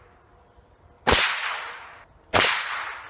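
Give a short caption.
Rifle shots.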